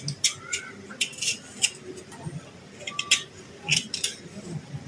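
Small kitchen knife paring the green skin off a watermelon rind: faint, irregular crisp scraping strokes of the blade through the firm rind.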